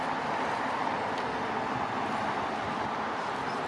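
Steady roar of jet engine noise from airliners at the airport, even and unbroken.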